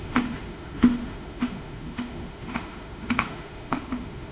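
Close-miked mouth chewing a mouthful of chocolate-chip ice cream with closed lips: faint, soft wet clicks and smacks about twice a second.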